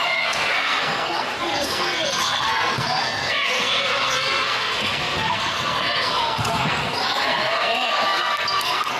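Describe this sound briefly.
Indoor volleyball play in a large echoing gym: players and spectators shouting and calling out, with repeated sharp smacks of the ball being hit and landing.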